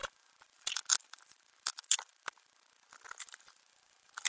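Scattered faint clicks and snips of hand wire strippers working on a thin insulated wire, a handful of sharp ticks a second or so apart.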